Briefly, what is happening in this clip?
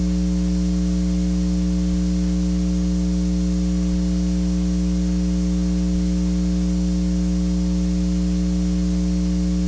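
Steady electrical mains hum with a faint hiss underneath, unchanging throughout; no other sound.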